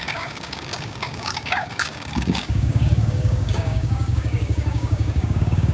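A small motorbike engine running close by, a low even putter that sets in about two seconds in and stays loud; before it, scattered light clicks and crunches.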